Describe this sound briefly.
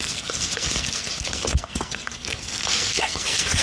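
Disposable gloves handled close to a microphone, stretched, rubbed and crinkled, with irregular small snaps and taps.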